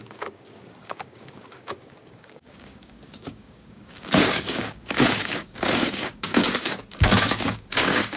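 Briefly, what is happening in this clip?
Thick green slime squished and kneaded by hand, crackling and popping densely.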